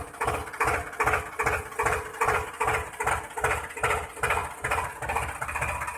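Tractor diesel engine sound chugging at a slow, even rhythm of about two and a half beats a second. The beats blur into a steadier run near the end.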